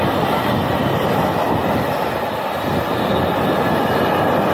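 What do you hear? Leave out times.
Freight train's container and tank wagons rolling past: a steady noise of steel wheels running on the rails.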